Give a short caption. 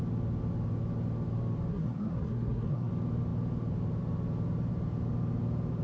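Piper Malibu PA-46-310P's turbocharged six-cylinder Continental engine and propeller running at a steady drone in the cockpit on final approach, the propeller set full forward for landing.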